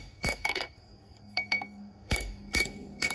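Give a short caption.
Blacksmith's hand hammer striking a leaf-spring steel knife blank on an anvil, each blow ringing high and metallic.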